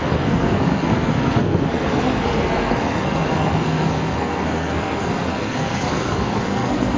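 Steady city traffic: cars and taxis driving past close by, with engines running and tyres on the road.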